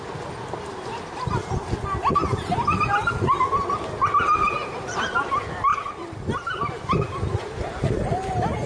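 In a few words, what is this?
dog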